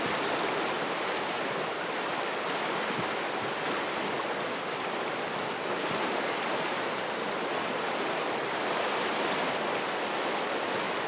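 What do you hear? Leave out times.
Steady rush of river whitewater churning through a rapid and its standing wave.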